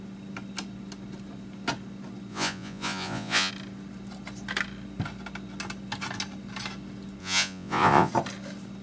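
Screwdriver prying the sheet-metal shield off a PlayStation 2 mainboard: irregular metallic clicks and scrapes, with a louder rattle about seven and a half seconds in as the shield comes free.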